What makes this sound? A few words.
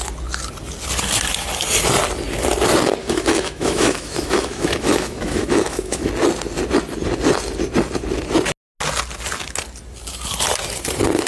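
ice chewing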